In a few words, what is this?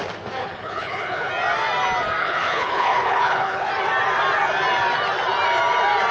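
starting pistol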